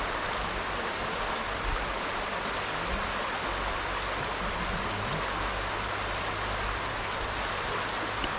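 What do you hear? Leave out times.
Steady rush of flowing water from a mountain stream.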